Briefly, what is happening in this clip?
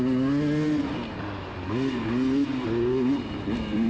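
Dirt bike engine revving up and down over and over, climbing in pitch through the gears and backing off between bursts of throttle.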